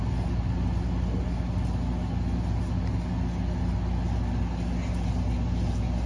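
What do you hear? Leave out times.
Steady low mechanical hum of running machinery, with a few faint ticks over it.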